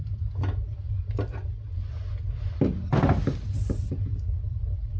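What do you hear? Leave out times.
Steady low rumble with a few sharp knocks and clatters.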